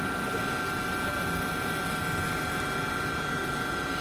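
Bombardier TRAXX electric locomotive (class EU47) standing with its equipment running: a steady whine of several high tones over an even rushing hum.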